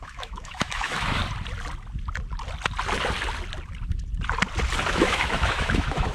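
Hooked redfish thrashing and splashing at the surface beside a kayak, the water noise coming in a few long surges.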